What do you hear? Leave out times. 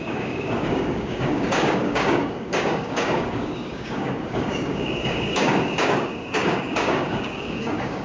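New York City subway train of R160 cars moving along the platform track.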